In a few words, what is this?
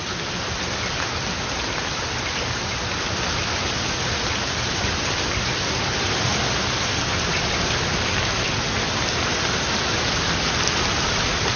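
rain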